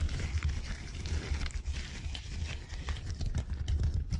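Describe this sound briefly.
Gloved hands rubbing and flicking rapidly right at a foam-covered microphone: a fast, continuous rustle of glove material over a steady run of low thumps as the hands brush the mic.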